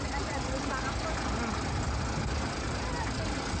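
Steady street traffic: car and truck engines running as vehicles pass on the road, with faint voices of passers-by.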